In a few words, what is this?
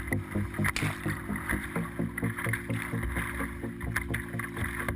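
river rapids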